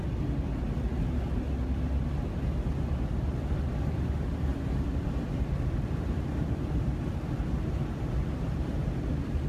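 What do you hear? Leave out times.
Straight-six engine of a 1998 BMW E36 M3 sedan heard from inside the cabin at track speed, over road and wind noise.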